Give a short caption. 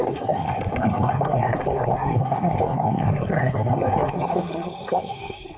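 Underwater recording of scuba divers' exhaled air bubbles.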